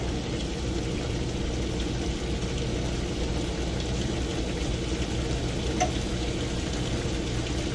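Low, steady background hum with a faint click about six seconds in.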